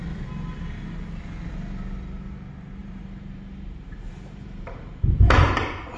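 A steady low hum, then a single loud, brief thump with a rustle about five and a half seconds in.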